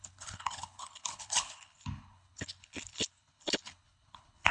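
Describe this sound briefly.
Glossy slime being handled by hand.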